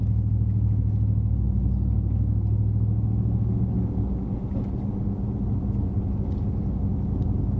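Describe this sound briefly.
Cab noise of a moving 2020 Ram 1500 Rebel pickup.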